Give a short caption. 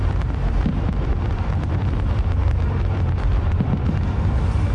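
Fireworks going off in a dense, unbroken barrage: many overlapping bangs and crackles over a heavy low rumble.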